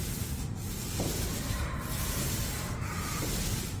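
Airless paint sprayer hissing steadily as paint is sprayed onto a ceiling from a pole extension, with short breaks in the hiss about once a second.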